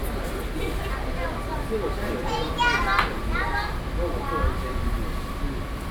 Taipei, Taiwan - Standing on the roadside
Standing on the roadside, Sony PCM D50 + Soundman OKM II